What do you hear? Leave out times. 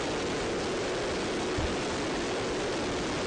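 Brushless electric motor and propeller of a ZOHD Dart XL RC plane (Sunnysky 2216 1250KV) humming steadily in flight.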